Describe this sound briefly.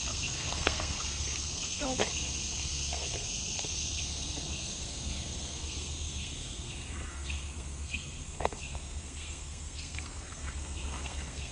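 Kayak paddle working through calm water.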